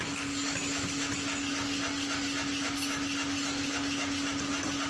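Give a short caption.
Blacksmith's forge: rapid, continuous metal hammer blows over a steady machine hum.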